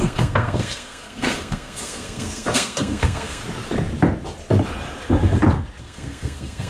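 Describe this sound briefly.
Steel crowbar prying up nailed wooden floorboards and joists: irregular wooden knocks, bangs and creaks.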